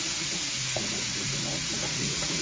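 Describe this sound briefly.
Beef pieces sizzling as they fry in oil in a large metal pot, with a metal spoon stirring them and knocking and scraping against the pot now and then.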